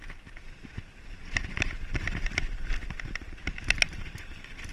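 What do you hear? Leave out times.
Mountain bike rolling on a dirt singletrack, tyres crunching over the ground with a steady rolling noise.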